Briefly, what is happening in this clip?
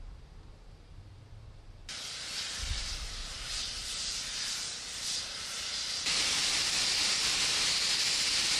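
Steam hissing from a valve on top of a Tangshan-built steam locomotive's boiler.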